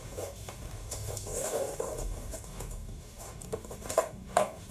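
Husky eating from a steel food bowl: faint chewing and licking, with small clicks of teeth and tongue against the bowl and two sharper clicks about four seconds in.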